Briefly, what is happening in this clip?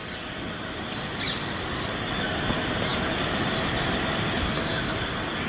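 Tropical jungle ambience fading in.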